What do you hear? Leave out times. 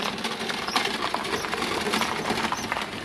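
A metal cart, a pram chassis carrying a metal tub, rattling and clattering as it is wheeled over rough asphalt.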